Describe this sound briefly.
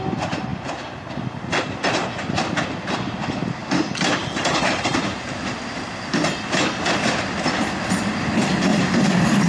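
A CFR Siemens Desiro diesel multiple unit passing close on station tracks.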